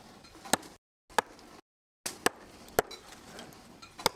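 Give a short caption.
Hand-forged short-handled axe with a leaf-spring steel head chopping into a dry log.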